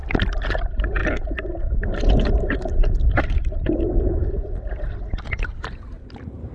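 Sea water splashing and gurgling right against the camera as it bobs at the surface and dips briefly under the water, with many crackling splashes.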